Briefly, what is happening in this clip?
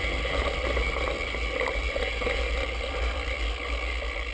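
Mountain bike riding dirt singletrack, heard through a handlebar-mounted GoPro.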